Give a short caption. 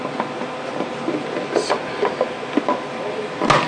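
Hard plastic clicks and knocks as a food processor's clear lid and feed-tube pusher are handled and fitted into place. There are about fifteen separate clicks.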